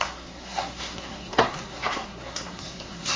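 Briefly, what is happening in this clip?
A carded toy package, plastic blister on a cardboard backing, crackling and clicking irregularly as a child pulls it open.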